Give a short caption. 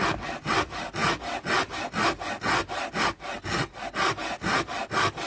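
Hand rasp scraping wood in rapid repeated strokes as it shapes the edge of a guitar body.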